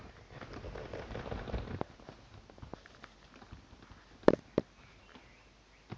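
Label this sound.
scuffling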